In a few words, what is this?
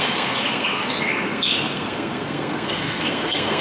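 pouring liquid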